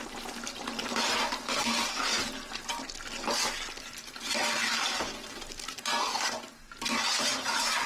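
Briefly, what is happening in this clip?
A steel serving spoon stirring chicken pieces and green masala paste around a large metal pot. Irregular scrapes and clinks of the spoon against the pot's sides and base as the paste is mixed through the chicken.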